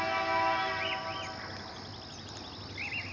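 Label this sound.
train horn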